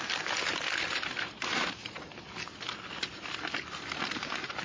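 Paper letters and envelopes rustling and crinkling as they are handled. The crackling is densest in the first two seconds, then thins to lighter scattered crackles.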